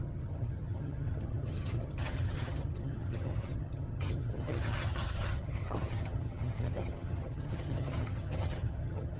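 Handling noise: rustling and scraping of a nylon camouflage harness pouch and rubber-armoured binoculars as they are lifted and moved on a towel, with a single bump about halfway through. A steady low hum runs underneath.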